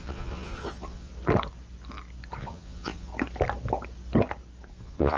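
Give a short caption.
Close-miked eating sounds: chewing and mouth noises, with scattered sharp clicks and clinks of utensils against dishes and a few short slurps or sips.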